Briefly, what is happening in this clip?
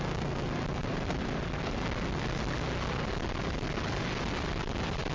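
Scooter engines running at road speed, heard under heavy wind noise on the microphone. The sound is loud and steady.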